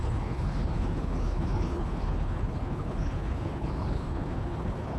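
Outdoor ambience: a steady low rumble with small birds chirping, including a quick run of short falling chirps near the end.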